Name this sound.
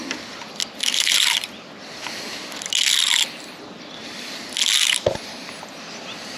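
fishing reel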